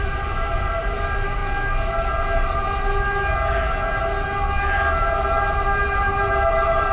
(binaural recording)
crickets make some serious sounds in Rome. As if they were rubbing two coarse metal files against each other. The closest one gets silent for a while, making room for roaring motorbikes, street noise and an approaching ambulance.
31 August, 10:27